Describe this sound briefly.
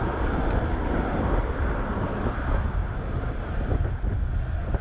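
Wind buffeting the microphone of a chest-mounted action camera on a moving bicycle, a steady heavy rumble.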